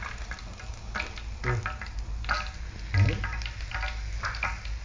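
Pieces of field rat frying in hot oil in a pan: a steady sizzle broken by many sharp crackles and pops.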